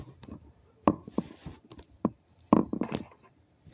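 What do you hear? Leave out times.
Small plastic toy figures and accessories being handled and set down on a hard tabletop.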